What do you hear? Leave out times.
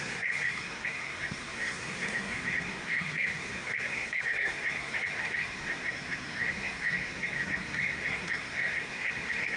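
European bee-eaters calling.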